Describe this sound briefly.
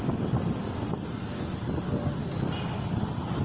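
Wind buffeting the microphone of a moving motorcycle, a steady rushing noise with the motorcycle's engine and road traffic underneath.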